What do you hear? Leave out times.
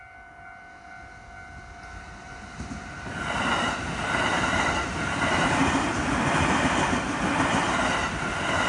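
Japanese railway level-crossing alarm ringing steadily.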